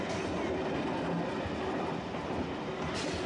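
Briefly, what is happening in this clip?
London Underground C Stock train running in alongside the platform.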